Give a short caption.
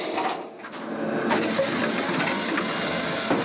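SAMI drum cleaner (trommel) running with split birch firewood, giving a steady mechanical rumble and irregular hard knocks of logs dropping and tumbling against steel and onto the conveyor.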